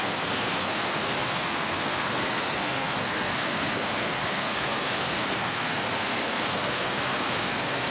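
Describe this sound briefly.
Waterfall: white water pouring down a stepped rock cascade, a dense, steady rush that does not change.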